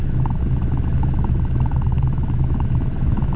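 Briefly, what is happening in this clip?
Helicopter in flight, its rotor and engine making a loud, steady drone heard from inside the cabin.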